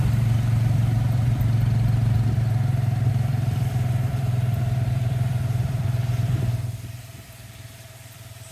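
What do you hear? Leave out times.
Motorcycle engine pulling a tuk-tuk, heard from the passenger carriage.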